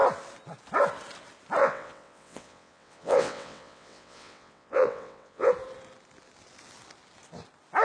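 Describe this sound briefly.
Barak hound, a Turkish hare-hunting scent hound, giving short loud single barks, about nine in all, irregularly spaced with some coming in quick pairs.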